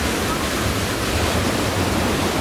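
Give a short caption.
Steady rushing water, like a waterfall or fast mountain stream, running at an even level.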